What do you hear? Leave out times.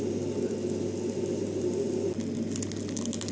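Steady low hum.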